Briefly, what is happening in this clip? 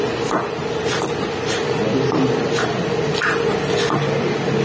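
Kitchen knife chopping garlic cloves and ginger on a wooden cutting board.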